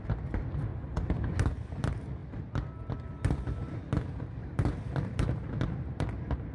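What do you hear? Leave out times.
Fireworks display: a rapid, irregular string of aerial shells bursting with sharp bangs over a continuous low rumble.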